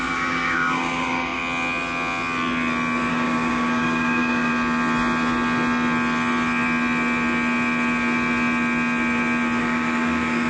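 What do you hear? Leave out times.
Battery-powered lip-plumping suction device, its small motor pump humming steadily while pressed to the lips.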